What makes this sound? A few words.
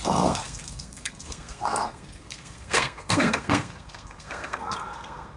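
water splash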